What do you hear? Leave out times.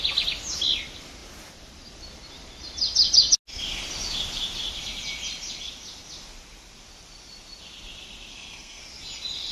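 Wild songbirds singing: several fast trilled phrases of rapid high notes, one after another, over a faint outdoor background.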